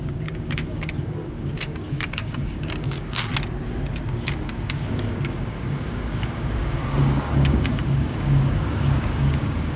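Handling noise from a die-cast metal toy Lamborghini Aventador: a run of small sharp clicks and taps as its scissor doors are flipped open, then softer rubbing as it is turned in the hand, over a low steady hum.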